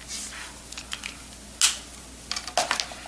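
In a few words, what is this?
marker pen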